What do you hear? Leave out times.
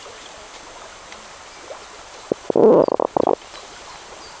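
Carbon dioxide gas bubbling up through the water of a mofette's mud funnel.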